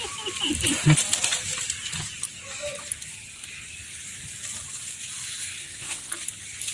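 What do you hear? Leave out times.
Long-tailed macaques feeding on bananas on the ground.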